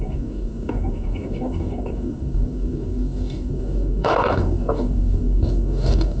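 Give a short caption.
Wax crayon scratching faintly across paper as an area is coloured in.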